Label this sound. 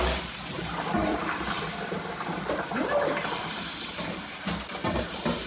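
faucet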